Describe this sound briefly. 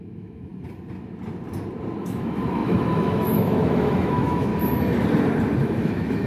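Express passenger train hauled by a WAP-5 electric locomotive passing close by at speed.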